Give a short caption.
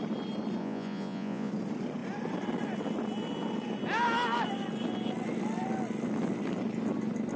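Several motorcycle engines running together at riding speed around a racing horse cart, with men shouting over them and wind on the microphone.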